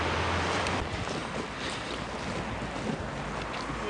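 Wind buffeting the microphone: a steady rushing noise, with a low hum underneath for about the first second.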